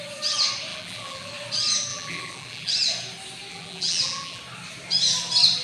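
A caged konin (kolibri ninja sunbird) calling in short, sharp, high chirps about once a second, each a quick falling sweep, with quieter lower whistled notes between them.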